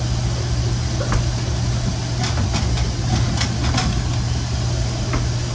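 A steady low hum, with a few light clicks and clinks from work at a kitchen counter, several close together around the middle.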